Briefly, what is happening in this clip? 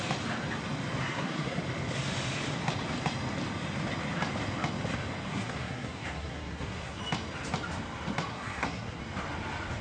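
Loaded container flat wagons of a Freightliner intermodal freight train rolling steadily past close by: a continuous rumble of wheels on rail with frequent irregular clicks and clacks as the wheels run over the track.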